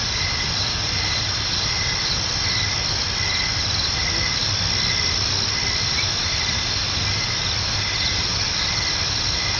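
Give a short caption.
Crickets chirping steadily: a constant high trill, with a slower run of pulsing chirps beneath it.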